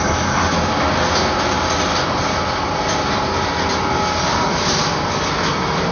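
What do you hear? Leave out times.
Camber straightening machine running steadily, its motor-driven rollers drawing a thin metal strip through: a continuous mechanical whir with a faint whine.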